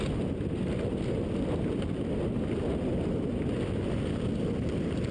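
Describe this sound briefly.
Steady, loud wind noise on the microphone of a camera riding on a mountain bike descending a dirt trail, with the tyres and frame giving frequent small clicks and knocks over the rough ground.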